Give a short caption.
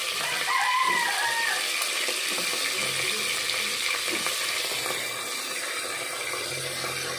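Chicken pieces sizzling in hot oil in a cooking pot, a steady hiss of frying that sets in as the meat goes in.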